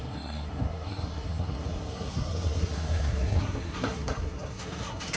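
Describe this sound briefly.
Intermodal freight train rolling away down the track: a steady low rumble.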